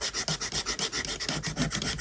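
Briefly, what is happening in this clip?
Coloured pencil shading on sketchbook paper.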